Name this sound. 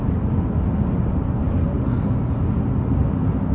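car interior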